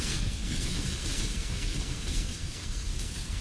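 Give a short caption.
Coal train hopper cars rolling past at close range: a steady low rumble of steel wheels on rail.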